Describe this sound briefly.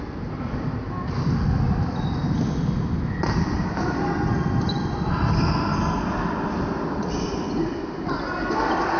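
Badminton play in a large sports hall: sharp racket strikes on the shuttlecock and players' shoes squeaking and stepping on the wooden court floor, with voices in the background.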